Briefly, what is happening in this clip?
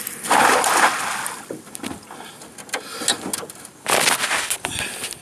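A nylon cast net being handled and gathered into the hands, its lead sinkers clinking together like jangling keys and its mesh rustling in scattered small clicks.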